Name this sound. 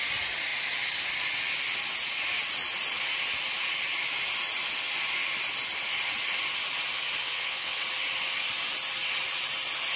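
angle grinder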